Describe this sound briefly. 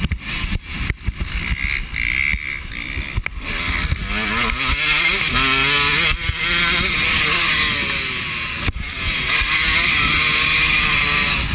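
KTM motocross bike's engine revving hard under load, its pitch climbing repeatedly as it pulls through the gears and dropping between climbs, with repeated sharp knocks and thumps mixed in.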